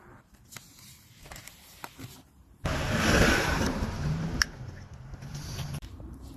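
Gloved hands handling a small pot of tyre dressing with a brush applicator: a scraping, rustling noise for about two seconds starting about two and a half seconds in, ending in a sharp click, with scattered small ticks and clicks around it.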